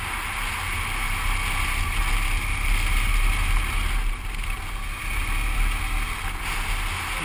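Wind buffeting a helmet-mounted microphone as a motorcycle sidecar rig is ridden along, a steady low rumble with road and engine noise underneath.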